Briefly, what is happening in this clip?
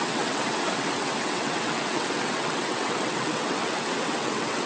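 River rapids rushing over rocks.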